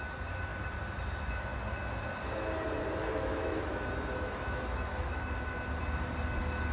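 GE P32AC-DM diesel locomotive approaching from a distance: a low engine rumble that slowly grows louder, with a distant horn sounding briefly about two and a half seconds in.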